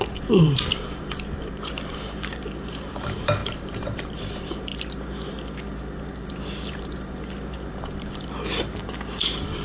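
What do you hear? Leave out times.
Close-miked eating of a chocolate chip cookie with iced milk: chewing with scattered sharp crunches and clicks, over a steady low hum.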